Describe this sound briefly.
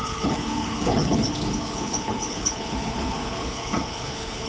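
Hydraulic straw baler's electric motor and hydraulic pump running with a steady hum.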